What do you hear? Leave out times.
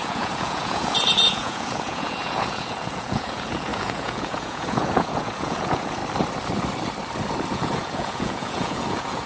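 Steady road and traffic noise heard from a vehicle moving along a road, with several short, sharp, high-pitched bursts.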